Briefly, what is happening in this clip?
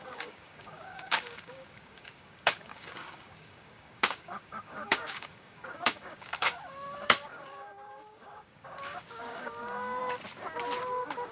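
A knife chopping slices off a banana plant's trunk.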